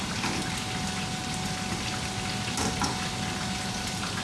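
Chicken kara-age deep-frying in a wok of hot oil: a steady sizzle.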